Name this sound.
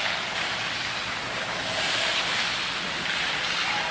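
ice skates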